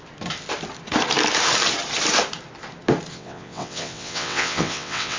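Clear plastic bag crinkling and rustling in irregular bursts as plastic bottles are pulled out of it and handled.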